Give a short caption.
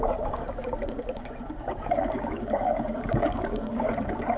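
Water gurgling and rushing around a camera held just under the surface, with scattered small knocks.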